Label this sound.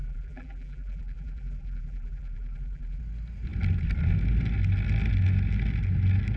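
vehicle engine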